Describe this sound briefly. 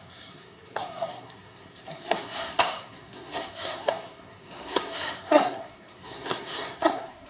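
Kitchen knife chopping vegetables on a plastic cutting board.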